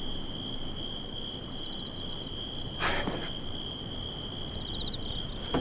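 Night-time cricket chorus: a steady high trill with a fast pulsing edge. A short, soft sound breaks in about halfway through.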